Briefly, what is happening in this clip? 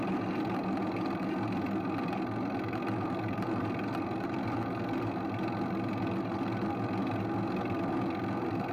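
Loud, steady drone of a motor vehicle engine, unchanging in pitch and level throughout.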